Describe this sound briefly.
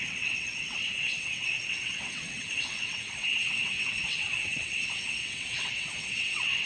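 Steady high-pitched insect chorus.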